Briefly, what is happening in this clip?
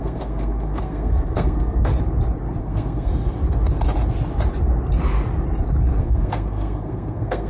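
A hand vegetable peeler scraping the skin off a bottle gourd in quick, irregular strokes, each one a short rasping click.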